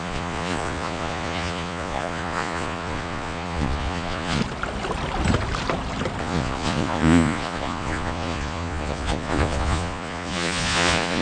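Kayak being paddled through shallow, moving river water: irregular paddle strokes dipping and splashing, with water rippling past the plastic hull.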